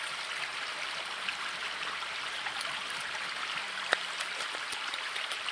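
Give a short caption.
Steady rushing of a mountain river flowing over rocks, with scattered short ticks over it.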